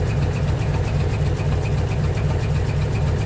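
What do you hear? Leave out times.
Decorated refrigerated truck's diesel engine idling through a manifold-split (mani-wari) exhaust: a steady, loud, deep exhaust throb with a rapid even beat.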